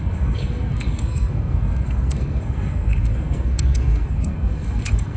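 Light, scattered clicks from a small die-cast toy car being handled, over a steady low rumble.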